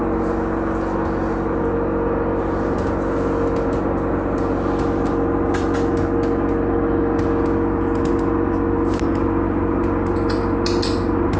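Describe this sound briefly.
A steady hum with several held tones, even in level throughout.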